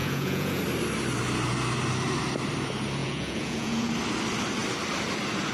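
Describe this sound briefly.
A coach approaching and passing close by on a wet road.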